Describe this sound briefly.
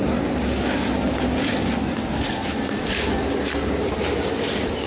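Insects chirping in a fast, high-pitched pulsing trill, with a few soft footsteps in the grass now and then.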